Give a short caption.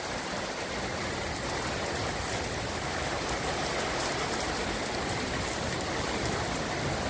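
Heavy rain pouring down steadily, an even hiss of water falling on the street and parked cars.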